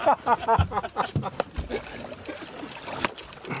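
Water sloshing and splashing against the side of a small boat's hull, with a few sharp knocks. Voices are heard in the first second.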